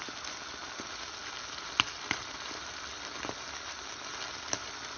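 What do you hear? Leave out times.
A thick tomato-based goat stew (kaldereta) simmering in a pan, giving a steady sizzle with scattered small pops and spits from the bubbling sauce.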